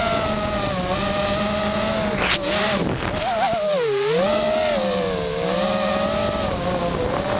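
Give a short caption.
FPV racing quadcopter's brushless motors whining, the pitch rising and falling constantly with throttle as it chases an RC car.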